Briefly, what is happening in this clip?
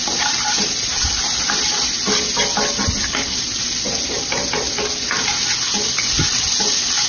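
Finely diced onion sizzling as it fries in a cast-iron skillet, stirred and scraped with a wooden spoon, with irregular knocks of the spoon against the pan.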